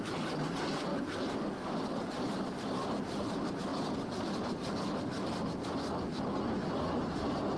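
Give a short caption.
Automatic car wash heard from inside the car: rotating wash brushes scrubbing over the windscreen and body while water sprays onto the glass, a loud, steady rush and rumble.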